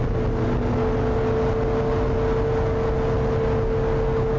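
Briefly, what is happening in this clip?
1980 Porsche 911 SC's air-cooled 3.0-litre flat-six running hard at high revs, heard loud from inside the cockpit.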